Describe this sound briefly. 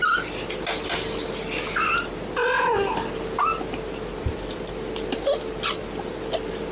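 Three-week-old kittens mewing.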